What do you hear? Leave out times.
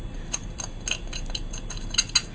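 Pointed clay cleanup tool scratching excess dried Glassline glass paint off a glass surface: short, irregular little scrapes and ticks.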